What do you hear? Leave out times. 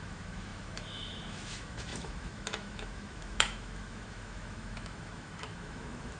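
Hands handling a laptop motherboard and small parts while a screwdriver works on the board: scattered sharp clicks and knocks.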